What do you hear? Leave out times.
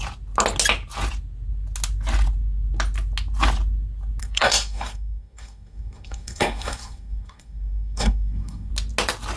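Thick, clay-textured slime worked by hands, stretched, folded and poked, making irregular sharp crackling pops and sizzling clicks in bunches, with quiet squishing between them. The slime is really sizzly.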